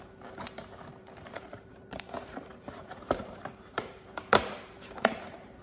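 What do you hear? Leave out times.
Food and kitchen utensils being handled: irregular clicks, taps and light knocks.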